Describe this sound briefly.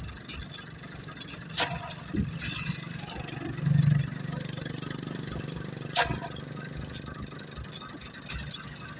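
Crushed stone tipped and shovelled from a tractor trolley onto the road bed, each load landing as a short rattling crash, about ten of them at irregular intervals.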